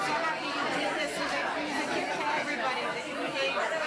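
A woman speaking over the chatter of a crowded room.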